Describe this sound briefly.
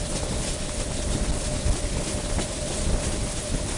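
Electric suburban commuter train running at speed, heard at an open window.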